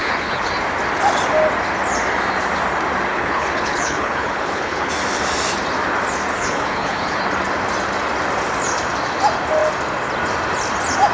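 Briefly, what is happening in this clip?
Birds chirping over a steady outdoor hiss.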